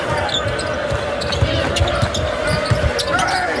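Basketball being dribbled on a hardwood court during a game, short thumps over the steady murmur of an arena crowd.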